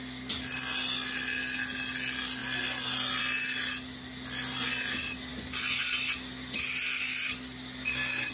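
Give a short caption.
Bench grinder's abrasive wheel grinding a steel cleaver blade. A harsh rasping grind sounds each time the steel is pressed to the wheel and drops away when it is lifted, over the grinder motor's steady hum.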